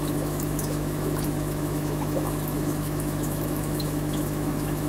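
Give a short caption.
Aquarium water trickling and dripping, with a steady low hum underneath and many small ticks.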